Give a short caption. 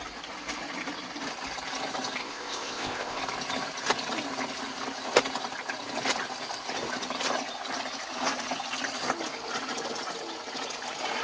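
Water streaming steadily from a pipe spout into a plastic basin, with intermittent splashes and sloshing as clothes are scrubbed and wrung by hand in soapy water.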